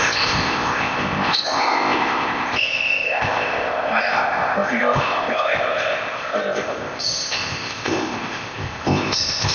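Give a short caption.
Basketball bouncing on a wooden gym floor during play, with many short high-pitched sneaker squeaks and players calling out.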